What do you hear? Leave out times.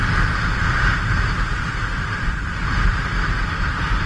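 Motorcycle on the move: a steady rush of wind over the camera microphone with a low engine and road rumble underneath.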